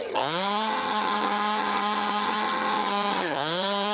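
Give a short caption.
Chainsaw cutting through maple limbs, revving up and down over and over. It holds a steady high pitch in long stretches, and between them the pitch drops away and climbs back.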